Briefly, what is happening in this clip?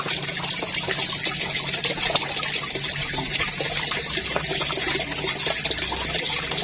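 Koi splashing and sucking at the pond surface as they crowd in to feed on pellets: a steady wash of churning water.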